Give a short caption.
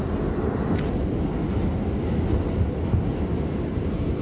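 New York City Subway Bombardier R142 train running along the track: a steady, dense low rumble of wheels and car body, with a few faint, brief high clicks.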